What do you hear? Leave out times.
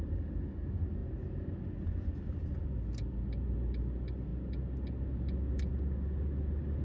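Car cabin noise while driving: a steady low rumble of engine and tyres on the road.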